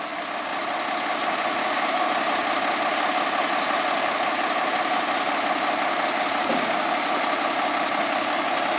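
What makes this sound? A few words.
diesel engine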